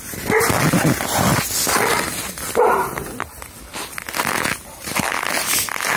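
Crunching of deep snow as dogs plough and roll through it and a person walks behind, in irregular bursts. A dog gives a short bark about two and a half seconds in.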